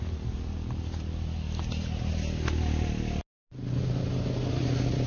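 Steady low drone of an engine running nearby, with a few light clicks. It drops out for a moment about three and a half seconds in and comes back as a steady hum at a slightly higher pitch.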